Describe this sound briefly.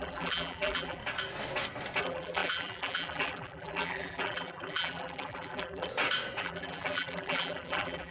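Steel weight-stack plates and pin of a cable machine clinking and clanking against each other over and over as the stack is raised and lowered during cable pushdowns, each hit ringing briefly.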